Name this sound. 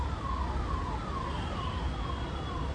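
siren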